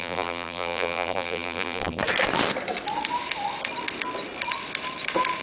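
Dwarf hamster moving about in its plastic cage: scattered sharp clicks and scratches on plastic, with a louder scraping rustle a little past two seconds in. A faint wavering tone runs through the second half.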